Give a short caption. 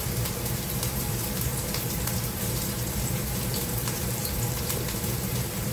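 Onions sautéing in an electric skillet, sizzling steadily, with a handful of sharp knife knocks on a cutting board as eggplant is diced.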